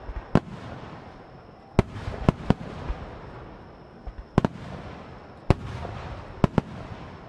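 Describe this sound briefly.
Aerial firework shells bursting in a rapid-fire starmine barrage.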